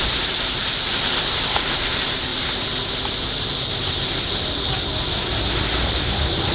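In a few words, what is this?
hiss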